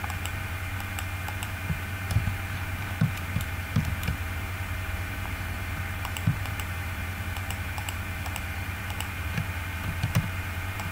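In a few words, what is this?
computer mouse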